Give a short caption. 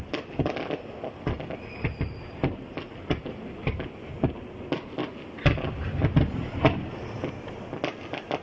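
Fireworks display.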